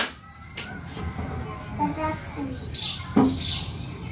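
Steady high-pitched insect drone, like crickets, with a sharp tap just after the start and another about three and a half seconds in.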